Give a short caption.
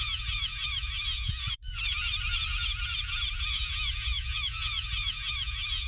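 A dense flock of gulls calling over one another, many overlapping cries at once.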